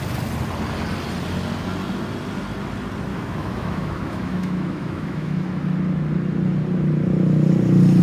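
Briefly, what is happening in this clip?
Low, steady engine rumble of road traffic and distant jet noise.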